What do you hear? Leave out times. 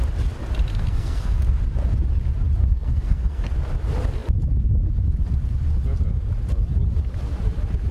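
Wind buffeting the microphone: a steady low rumble throughout, with a faint mix of sounds above it.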